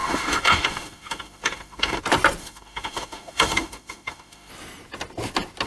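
Hands unclipping a plastic wiring connector behind a 1998 Dodge Caravan's dash panel: scattered plastic clicks and rustling, with a sharp click under half a second in and another near three and a half seconds in.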